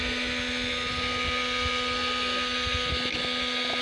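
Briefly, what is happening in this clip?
Small electric gear motor of an automatic chicken coop door opener whirring steadily as it reels in the string and lifts the flap door.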